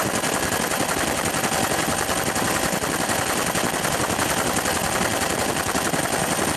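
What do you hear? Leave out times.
Helicopter heard from inside the cabin in steady flight: a constant rush of rotor and engine noise made of rapid, even beats, with a thin steady whine over it.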